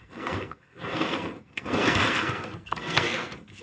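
An unpowered model-train locomotive, a lighted dummy with no motor, pushed back and forth by hand so its wheels roll freely along the rails. It makes four or five short stretches of rolling noise with no motor hum.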